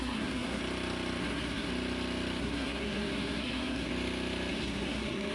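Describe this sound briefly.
An engine or large machine running steadily at one speed, a constant low drone that does not change.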